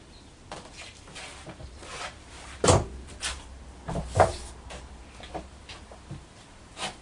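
Handling noises from working on the exhaust: several sharp clunks and knocks, the loudest about two and a half and four seconds in, with rustling between.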